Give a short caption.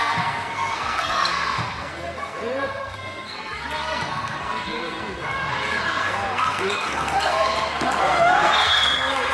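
Indoor volleyball rally: the ball is struck and bounced on a hard sport court, among voices of players and spectators calling out, echoing in a large hall.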